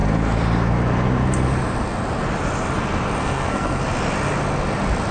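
Street traffic: a nearby motor vehicle's engine hums steadily and ends about one and a half seconds in, over a constant rush of road and wind noise.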